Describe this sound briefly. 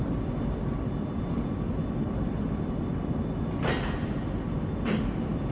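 Car assembly plant ambience: a steady bed of machinery and conveyor noise with scattered sharp clanks.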